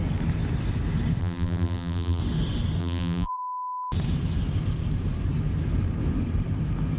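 Steady road and wind noise inside a car's cabin at freeway speed. About three seconds in, everything cuts out for about half a second under a single pure bleep tone.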